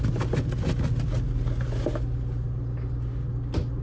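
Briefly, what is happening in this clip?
Baking soda shaken from its box onto a wet, soapy sponge in a sink.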